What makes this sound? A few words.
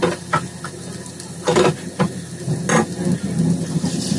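frying food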